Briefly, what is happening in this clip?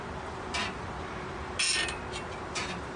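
Porch swing creaking as it rocks back and forth.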